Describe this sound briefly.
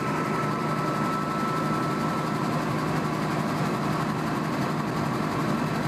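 Cabin noise of the original Batcopter, a Bell 47 piston-engined helicopter, in level flight: engine and rotor running steadily with a rapid, even chop, and a few steady whining tones over it.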